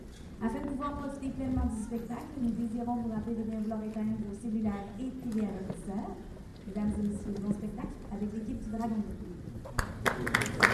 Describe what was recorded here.
equipment used: Ipod Nano with Belkin Interface, Entering the Theatre du Nouveau Monde for a presentation of Le Dragon Bleu by Robert Lepage